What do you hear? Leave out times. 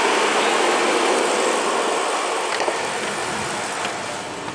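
Chevrolet S10 pickup engine idling steadily, with no lifter tick to be heard: the owner says the engine noise is gone after an engine flush.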